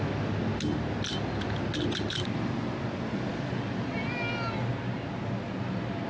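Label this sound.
cat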